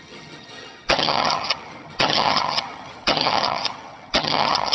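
Remington 870 20-gauge pump-action shotgun fired four times in quick succession, about a second apart, each shot followed by a short echo.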